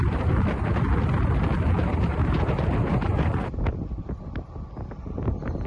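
Wind buffeting the microphone on a moving motorcycle, with the motorcycle running underneath. The wind rush is heavy at first and eases sharply about three and a half seconds in, leaving lighter road noise and scattered clicks.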